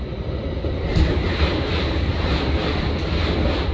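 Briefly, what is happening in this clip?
Electric train running along the line, a steady low rumble of wheels on rail.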